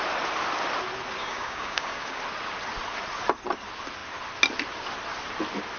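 Rain falling on wet brick paving, easing after about a second. Then a few short knocks, with the wooden spoon against the wooden bowl as it stirs tomato paste, the loudest about three and a half and four and a half seconds in.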